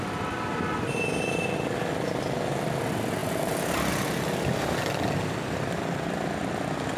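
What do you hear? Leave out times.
Steady street traffic noise from passing motor vehicles.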